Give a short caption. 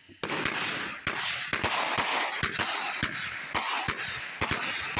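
Aerial fireworks launched in quick succession: sharp bangs of shells bursting, with crackling after them.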